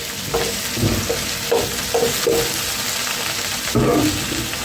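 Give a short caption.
Chopped onions, eggplant, courgette and peppers sizzling in hot oil in a frying pan as they are sautéed, a steady hiss. A few sharp clicks and knocks come as more pieces go into the pan.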